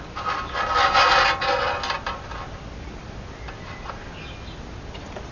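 A knife scraping Nutella onto a piece of bread: one rubbing scrape lasting about two seconds, then fainter handling sounds.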